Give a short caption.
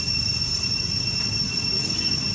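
A steady high-pitched whine that holds one pitch without a break, over a low rumble.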